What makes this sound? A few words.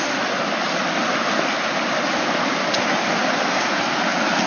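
running water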